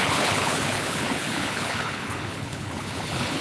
Ashbridges Bay Park, Toronto, ON, Canada - WLD 2018: Ashbridges Bay Park 1
Small beach with waves.